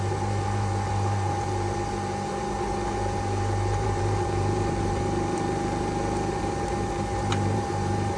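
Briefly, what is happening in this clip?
Pod coffee machine brewing a double espresso pod.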